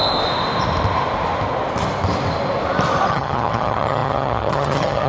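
Volleyballs being spiked and bouncing on a hardwood gym floor: irregular sharp smacks about once or twice a second, over the murmur of players and spectators in a large gym.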